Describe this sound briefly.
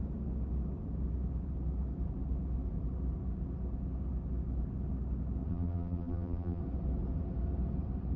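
Cabin sound of a 2005 Mercedes-Benz OH1728 bus under way: a steady engine drone and road rumble.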